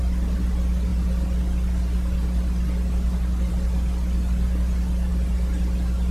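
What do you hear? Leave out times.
Steady low background hum with a few faint, higher steady tones over it, unchanging.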